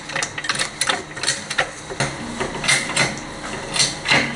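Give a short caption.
Hydraulic floor jack being pumped to raise a car.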